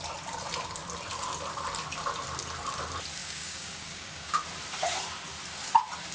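Parboiled potato sticks dropped into hot oil in a metal kadai, the oil bubbling and sizzling steadily as they start their first fry. In the second half a few short scrapes of a wire skimmer stirring them against the pan.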